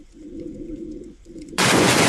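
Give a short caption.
Wind and sea noise.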